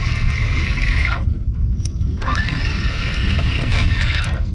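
Spinning reel being cranked, its gears whirring steadily as line is wound in. It runs in two stretches, stopping about one and a half seconds in and starting again about a second later until just before the end.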